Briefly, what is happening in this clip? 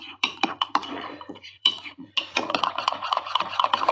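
A spoon stirring and mashing thick cake batter in a ceramic mug, scraping and knocking against the sides to break up lumps.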